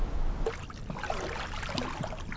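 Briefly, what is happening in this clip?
Ocean surf breaking on a beach, a steady wash of waves with wind rumbling on the microphone.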